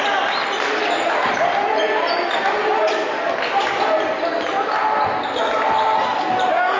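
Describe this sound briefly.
A basketball bouncing on a hardwood gym floor, with short sharp knocks scattered throughout, over the steady chatter of a crowd of spectators in a gymnasium.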